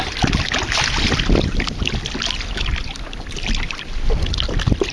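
Hooked fish splashing at the water's surface beside a kayak, in irregular crackling splashes, with wind rumbling on the microphone.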